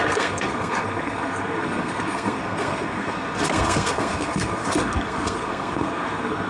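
Cat and kitten pawing and scrabbling at a cardboard box during play: scattered soft knocks and scratches on the cardboard, the loudest knock about three and a half seconds in.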